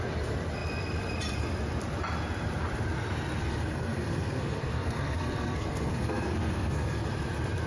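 Steady low rumble of a busy commercial kitchen, with a few light metal clinks, the sharpest about two seconds in.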